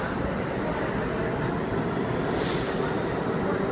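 R32 subway train pulling out of the station, its cars running past with steady wheel and motor noise. A short hiss of air cuts in about two and a half seconds in.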